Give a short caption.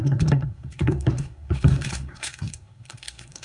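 A silicone spatula pressing and patting a sticky oat-and-date mixture flat on parchment paper laid over a glass microwave plate, with the paper crinkling.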